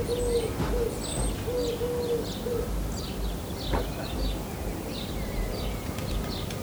Chemin des Sablons, La Rochelle, France - helicopter passage seveso district
helicopter passage seveso district then sounds of the avifauna district of spring
ORTF DPA 4022 = Mix 2000 AETA = Edirol R4Pro